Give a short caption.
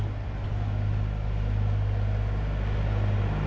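Snowstorm street ambience: wind on the microphone as a steady low rumble, with a car driving along the snow-covered street.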